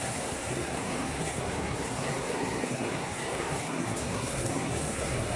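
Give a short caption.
Heavy rain pouring steadily, with the diesel engine of a CC 201 diesel-electric locomotive running beneath it as the locomotive rolls slowly past.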